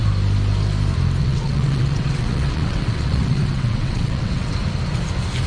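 Skewered snacks deep-frying in a wok of hot oil, a steady sizzling hiss, over a steady low rumble.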